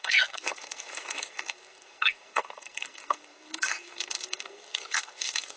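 Parcel packaging being opened and unwrapped by hand: irregular crinkling, rustling and tearing of paper around a small potted plant.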